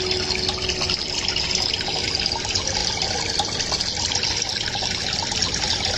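Aquarium water trickling and splashing steadily, the filter's return flow breaking the surface of the tank.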